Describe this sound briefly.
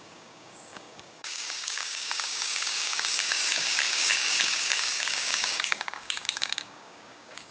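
Aerosol can of flat black spray paint hissing in several bursts as it mists a guide coat onto a primed fiberglass panel.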